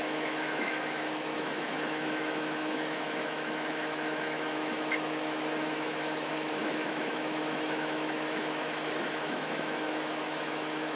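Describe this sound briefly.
Wood lathe running steadily while a turning gouge cuts a spinning oak blank: a constant motor hum under the rough, continuous rasp of the tool peeling off shavings.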